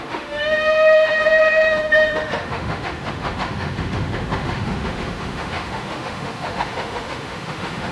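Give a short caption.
An approaching steam locomotive working hard, its rhythmic exhaust beats slowly growing louder.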